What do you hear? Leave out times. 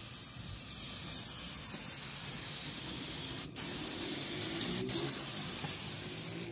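Spray gun hissing steadily as it sprays acrylic resin coating onto roof tiles, with many brief momentary breaks in the spray. A lower rumbling layer comes and goes underneath.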